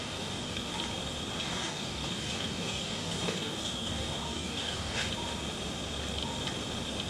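Outdoor garden ambience: a steady high-pitched drone with a soft hiss underneath and a few faint clicks.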